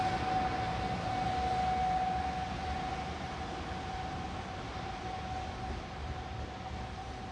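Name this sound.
electric locomotive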